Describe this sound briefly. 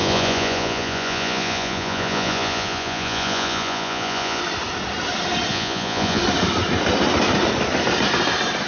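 Freight train passing close at speed.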